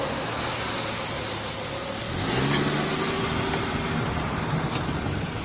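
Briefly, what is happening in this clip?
Gust-front wind rushing over the microphone as a steady noise.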